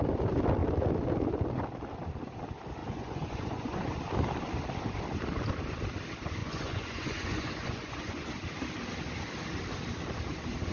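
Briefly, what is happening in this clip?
Passenger train running, heard from on board through an open window: a steady rumble of the moving train mixed with wind on the microphone.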